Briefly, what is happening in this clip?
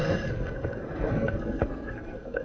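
Scuba diver's breathing heard through an underwater camera: muffled rumbling and gurgling.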